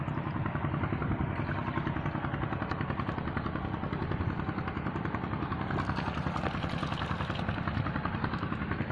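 A small engine running steadily, with an even rapid pulsing that does not change.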